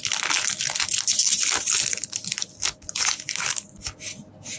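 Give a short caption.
Packaging opened by hand: repeated bursts of plastic wrap and foil trading-card booster packs being cut, torn and crinkled, with quieter short clicks of cards being handled between the bursts.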